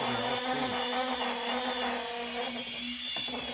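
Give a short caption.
Quadcopter's brushless motors armed and throttled up from the transmitter, running without propellers fitted: a steady electric motor whine with a thin high tone above it, starting suddenly and holding with small shifts in pitch.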